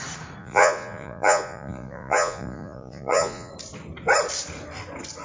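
Golden retriever barking: five loud barks, about one a second.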